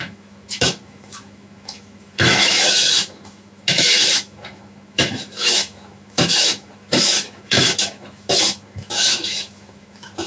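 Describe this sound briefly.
Metal spoon scraping and clinking on a stainless steel plate while scooping up fried rice: an irregular run of short clicks and scrapes.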